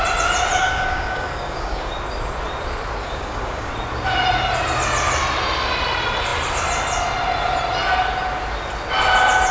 whine of a buzz saw sounding in the forest. (sony d50)
Poznań, Poland, 17 March 2016, ~12:00